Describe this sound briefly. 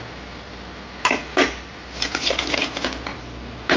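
A metal spoon clinking and scraping against a bowl while a sticky mixture is stirred.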